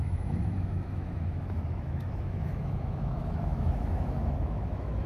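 Steady road traffic, cars driving around a busy roundabout with their tyres rumbling over cobblestone paving. One car passes close by, swelling louder about four seconds in.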